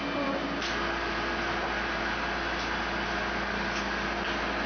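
Steady electric hum of refrigerated display cases running, with a faint high whine joining about half a second in and a few faint clicks.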